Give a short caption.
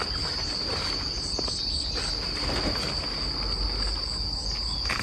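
A steady, high-pitched drone of insects. A few short, sharp clicks and knocks come through it.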